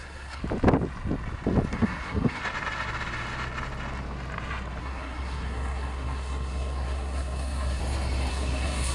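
Steady low rumble of a vehicle driving, heard from inside the car, slowly growing louder. Several knocks come about a half to two and a half seconds in.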